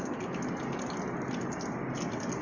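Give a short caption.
Whole spices and shahi jeera frying in hot ghee and oil in an electric rice cooker's pot: a faint steady sizzle with many small, irregular crackles.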